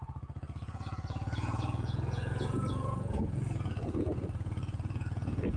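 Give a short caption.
Small two-wheeler engine running while being ridden, heard from on the bike as a steady low pulsing throb.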